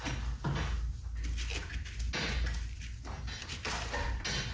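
A few short knocks and clunks with rustling between them, the sound of hands working the air-line tubing and its fittings, over a low steady hum.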